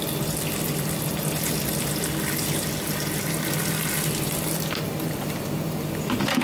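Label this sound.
pouring water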